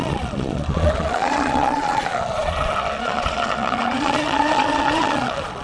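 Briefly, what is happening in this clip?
Brushed electric motor of a radio-controlled offshore speedboat whining at speed, its pitch rising and falling several times as it speeds up and slows.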